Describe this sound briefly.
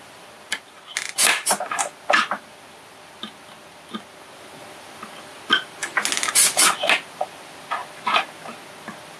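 Light clicks and taps from hand soldering work: a soldering iron and a small circuit board being handled on a desk.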